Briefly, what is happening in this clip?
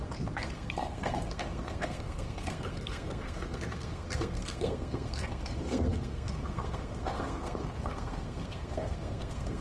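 A German Shepherd–Chow Chow mix dog chewing and crunching chunks of raw meat from a glass bowl, with many small wet bites and clicks.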